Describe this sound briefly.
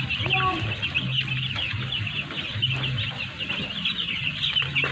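A flock of hundreds of six-day-old broiler chicks peeping continuously in a dense chorus of short, high chirps, with a low hum underneath.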